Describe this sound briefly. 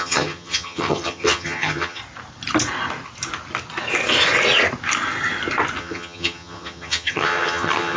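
Spoons and chopsticks clinking and scraping against ceramic bowls in scattered sharp clicks, with chewing of curry rice between them.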